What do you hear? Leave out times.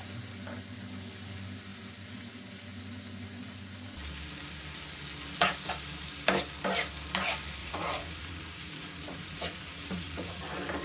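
Chopped tomatoes and onions sizzling in a frying pan. A metal spoon stirs and scrapes them against the pan, with clinks and scrapes coming in clusters over the steady sizzle.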